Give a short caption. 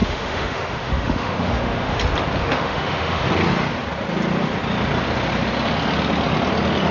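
Steady motor-vehicle traffic noise.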